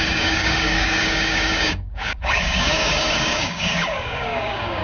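Cordless drill-driver running in bursts as it drives screws into the wooden frame of a loft ladder's casing. It stops briefly about two seconds in, then runs again, its pitch falling and the level dropping near the end.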